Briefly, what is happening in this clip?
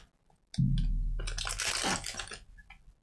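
Plastic foil wrapper of a Donruss soccer card pack crinkling as it is torn open and handled: a few short crackles.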